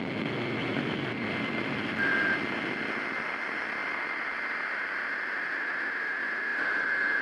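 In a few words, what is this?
noise drone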